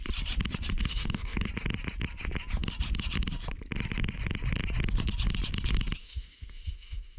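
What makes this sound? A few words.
hand saw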